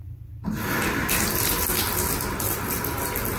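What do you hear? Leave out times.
Jacuzzi tub faucet turned on.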